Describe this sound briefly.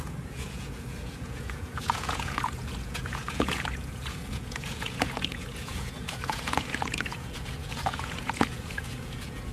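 Water sloshing and splashing in a basin as a block of dusty sand-cement is dipped and crumbled by hand, with wet sand squeezed and dropped back into the water.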